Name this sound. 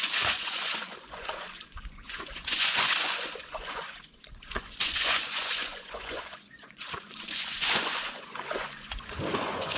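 water splash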